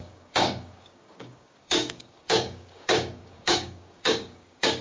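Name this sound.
hammer and chisel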